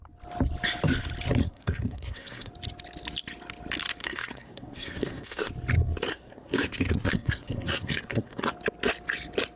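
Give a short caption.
Close-miked eating: crunchy bites and chewing of crinkle-cut potato chips and a turkey sandwich layered with chips, a dense run of irregular crackling crunches with a couple of short pauses. A faint steady tone sits underneath.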